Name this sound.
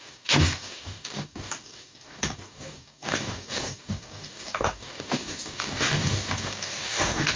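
handling noise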